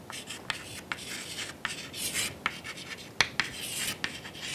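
Chalk writing on a chalkboard: a run of short scratchy strokes, with sharp taps as the chalk meets the board, the sharpest about three and a half seconds in.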